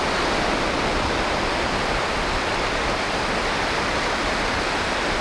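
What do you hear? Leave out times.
Small waves washing in over a sand and pebble beach.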